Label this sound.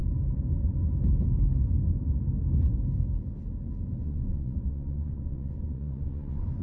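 car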